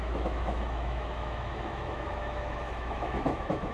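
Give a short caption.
Tokyu 5000 series electric train heard from inside the car, running slowly: a steady low rumble that swells and eases.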